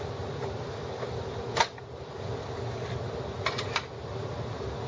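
Hands working the plastic scanner carriage of an HP Officejet R80 loose, giving a few sharp plastic clicks: the loudest a little under two seconds in, and a quick pair near the end. A steady low hum runs underneath.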